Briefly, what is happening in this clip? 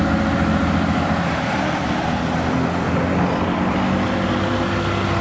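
Vintage diesel trucks driving past one after another, their engines pulling hard with the pitch shifting through gear changes.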